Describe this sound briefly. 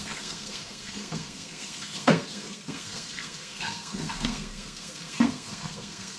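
Water running from a kitchen faucet into the sink as things are washed, with frequent sharp clinks and knocks of items being handled.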